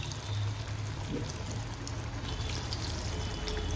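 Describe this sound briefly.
Beetroot-and-potato kebab patties shallow frying in hot oil in a non-stick pan: steady sizzling.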